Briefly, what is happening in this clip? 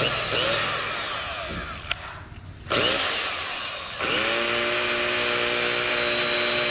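Hilti TE 7-C rotary hammer run free in the hand for a test after repair and cleaning: four trigger pulls, each motor run whining up to speed and winding down on release.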